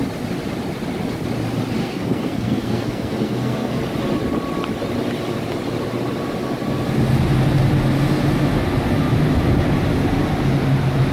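Low, steady boat-engine hum under wind and rushing water, growing louder about seven seconds in.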